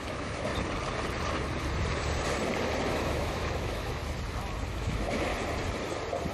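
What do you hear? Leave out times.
Wind buffeting the microphone over open sea water, with a steady low rumble.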